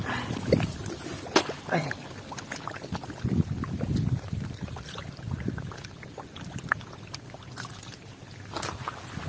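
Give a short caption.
A man wading and groping through waist-deep mud and shallow water: irregular sloshing and squelching with scattered sharp smacks and splashes.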